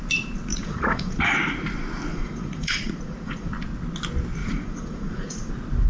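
A person drinking from a glass: quiet sips and swallows with small mouth clicks, and one sharp click about two and a half seconds in.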